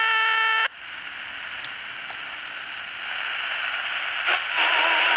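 A steady whine with a string of overtones set off by the little component tester held against a Zenith Royal 500D transistor radio; it cuts off suddenly about a second in. Then comes a hiss of AM radio static that grows louder, with a click and a station's broadcast coming through near the end.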